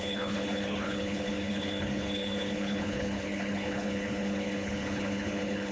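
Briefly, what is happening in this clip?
Candy GrandO washing machine drum tumbling a load of towels on a 90° cottons wash, with the motor's steady hum.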